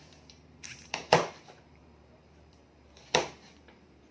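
Kitchen knife slicing raw sweet potato into fry strips and knocking down onto a cutting board: a handful of sharp knocks, with a quick cluster about a second in and another single knock a couple of seconds later.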